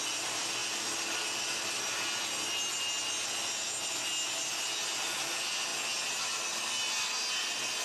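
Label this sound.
circular saw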